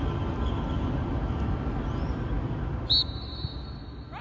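A coach's whistle blown once about three seconds in: a sharp, high blast that carries on more quietly for over a second, over the open-air background noise of a training pitch.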